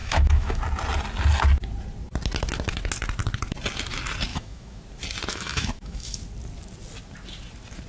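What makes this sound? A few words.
cookie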